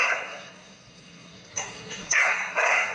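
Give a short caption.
Dog barking on guard in two runs of about four sharp barks each.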